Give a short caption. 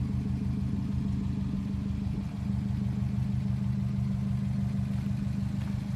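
Subaru WRX STI's turbocharged 2.5-litre flat-four engine idling steadily, with a low, pulsing exhaust note.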